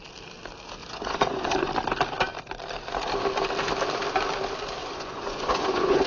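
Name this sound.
truck engine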